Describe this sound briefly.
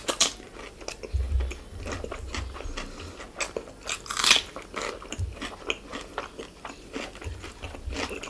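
Eating a spicy fish curry by hand: chewing and wet mouth smacks, with many short clicks and squelches as fingers work the curry and fish in a steel plate. There are a few low thumps.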